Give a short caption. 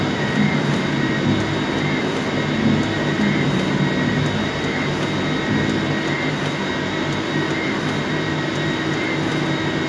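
Epson T7200 large-format inkjet printer printing.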